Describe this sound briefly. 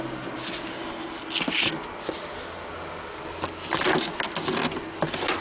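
A wooden sewing-cabinet drawer and a small metal piece on a string being handled: irregular clicks, knocks and rattles.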